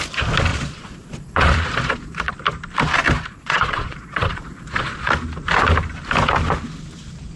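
A person moving about by hand and foot: a string of irregular rustles, scrapes and light knocks, like gear being handled and steps through dry grass, falling quiet about a second before the end.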